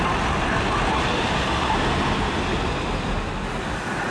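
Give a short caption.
Vintage electric tram running on street rails as it passes close by, a steady rumble of wheels and running gear.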